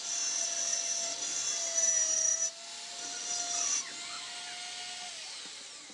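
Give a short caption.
Flex-shaft rotary tool running with a steady high whine while its bit grinds into a wet glass bottle, the grinding growing louder in spells as the bit bites harder.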